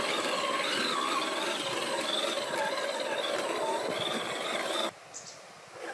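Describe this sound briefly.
Whine of a 1/8-scale RC crawler's brushed 550 electric motor and geared drivetrain, rising and falling with the throttle as it climbs over rock.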